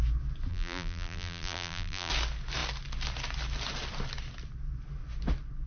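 Cloth rustling as a garment and towel are handled and unfolded on bedding, over a steady low hum. A single sharp click comes about five and a half seconds in.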